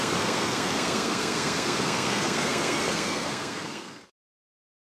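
Steady rush of whitewater in a river rapid, which fades slightly and then cuts off suddenly into silence about four seconds in.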